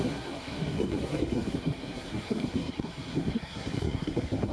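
Low, unsteady outdoor rumble, with a faint steady hum higher up.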